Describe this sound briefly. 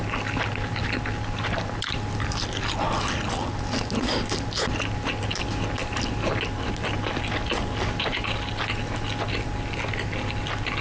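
Close-miked eating of glazed frankfurter sausages and white rice.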